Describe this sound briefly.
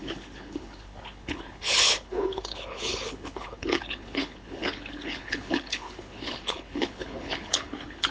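A person chewing a mouthful of food close to the microphone: soft, quick, wet clicks and small crunches.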